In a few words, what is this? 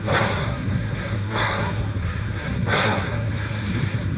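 breathing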